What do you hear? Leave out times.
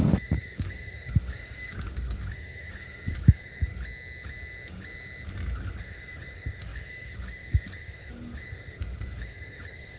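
Anet A8 3D printer's stepper motors whining as they drive a pen through short writing strokes, with faint knocks from the carriage changing direction.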